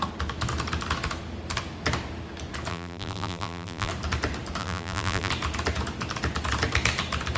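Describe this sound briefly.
Continuous fast typing on a Rakk Lam-Ang Pro mechanical keyboard: a steady clatter of key presses and keycaps bottoming out, with no pauses.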